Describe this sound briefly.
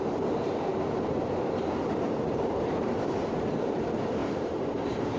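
R62 subway car running at speed through a tunnel, heard from inside the car.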